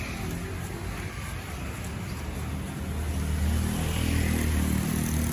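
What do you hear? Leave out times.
Street traffic.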